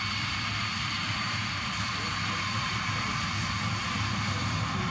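Saab 37 Viggen's Volvo RM8 turbofan running at taxi power: a steady jet rush with a high whine of two held tones.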